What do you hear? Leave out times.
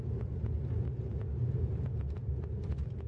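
Steady road and engine rumble heard from inside a moving car, with the tyres and engine running at cruising speed. There is an occasional faint click.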